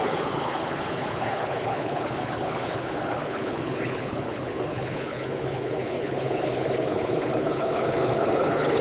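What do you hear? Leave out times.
Go-kart engines running on the track, the engine note swelling and fading several times as karts come past and pull away.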